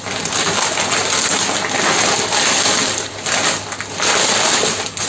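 Plastic courier mailer bag being torn open and crumpled by hand: an irregular crackling rustle of plastic film, with a few brief pauses.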